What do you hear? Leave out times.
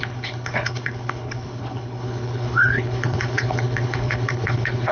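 Siberian huskies, an adult and puppies, in a cage.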